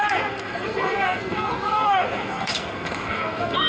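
Several voices shouting and calling out indistinctly from the stands and sidelines during a football play, with one sharp knock a little before three seconds in. The shouting swells again near the end.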